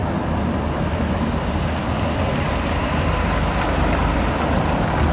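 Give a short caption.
City street traffic.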